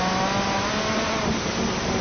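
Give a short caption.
ARDC midget race car's Gaerte 166 ci four-cylinder racing engine at full race pace, heard from the in-car camera with heavy wind noise.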